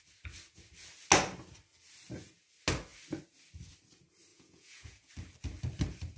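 Wooden rolling pin knocking on the counter a few times while donut dough is rolled out, then a run of soft thumps from about two-thirds of the way in as hands pat and press the dough flat on the countertop.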